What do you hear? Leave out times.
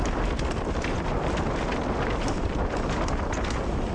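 Wind rushing over the camera microphone of a mountain bike at speed, with knobby tyres rolling over dry dirt and stones and frequent short clicks and rattles from the bike on the rough trail.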